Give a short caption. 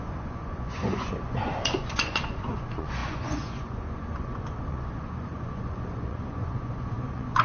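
Handling noises from hand work at a motorcycle's clutch adjuster.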